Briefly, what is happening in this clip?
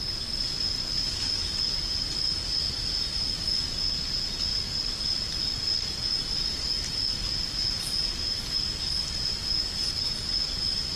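Steady chorus of rainforest insects, a continuous high, finely pulsing trill over the hiss of a camera-trap microphone.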